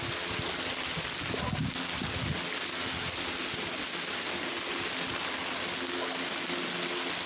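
Steady hiss of water, with a few dull low thumps about one and a half seconds in.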